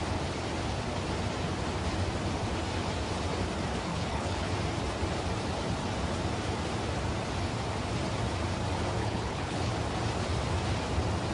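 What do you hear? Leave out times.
Steady rushing of river water running over a small rocky cascade.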